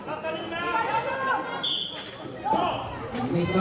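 Voices and chatter echo around a sports hall, cut by one short, shrill referee's whistle blast about two seconds in. The whistle stops play for a penalty, two minutes for slashing.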